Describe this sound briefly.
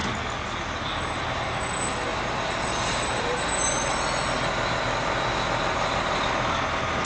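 Fire truck's diesel engine running at idle.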